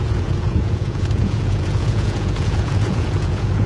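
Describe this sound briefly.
Steady low rumble and hiss of a car driving on a rain-soaked road, heard from inside the cabin: engine and tyre noise on wet tarmac, with a faint steady hum.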